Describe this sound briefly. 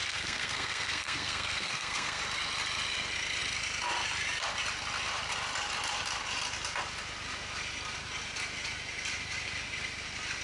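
Battery-powered TOMY Plarail toy train, its small geared motor whirring and its wheels clattering over plastic track.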